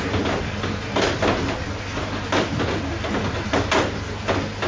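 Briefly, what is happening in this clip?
Grout piping bag being squeezed and handled as joint mortar is pressed out.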